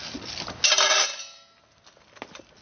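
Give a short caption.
Metal feed bowls clinking and knocking as feed is scooped into them and goats eat from them.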